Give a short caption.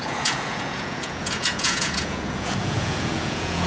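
Several sharp metal clicks and knocks from hand work on a cooling-tower fan's blade hub.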